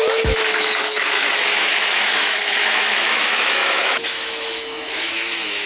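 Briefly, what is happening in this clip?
Upright bagless vacuum cleaner running steadily as it is pushed over the floor, an even whooshing motor noise with a faint steady tone.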